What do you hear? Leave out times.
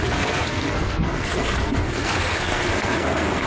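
Small waves lapping and trickling against a rocky shore, a steady watery wash with scattered small splashes.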